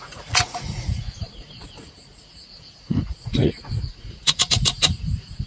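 Light metallic clicks from a small metal tractor part being handled in the fingers: one sharp click, then a quick run of about five clicks near the end. A faint steady high insect trill runs underneath.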